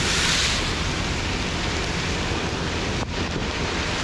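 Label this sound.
wind noise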